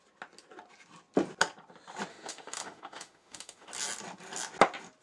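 Irregular clicks, knocks and rubbing as hands work a small metal socket tool at the fittings of a Truma Therme water heater's plastic tank, moving the tank on its mat. There is a sharp knock about a second in and another about four and a half seconds in.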